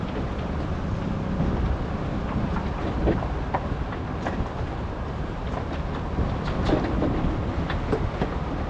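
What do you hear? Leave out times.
Heavy semi truck running: a steady low engine and rolling noise.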